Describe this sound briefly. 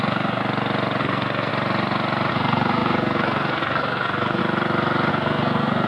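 Small garden-tractor engine running steadily while the tractor plows snow with a front blade.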